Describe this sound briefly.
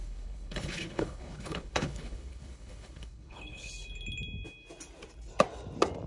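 Clear plastic storage bins being handled on a metal store shelf: light rustling and a few sharp plastic knocks.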